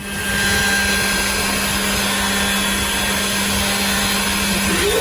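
Ringmaker CNC jewelry milling machine running, its high-speed spindle and cutter engraving a background pattern into a ring: a steady whirring with a steady hum beneath. A rising whine comes in near the end.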